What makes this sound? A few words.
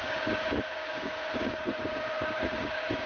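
electric fan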